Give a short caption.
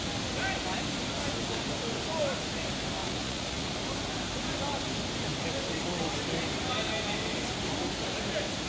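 Steady rush of river water pouring through a sluice gate on a weir, with faint voices in the distance.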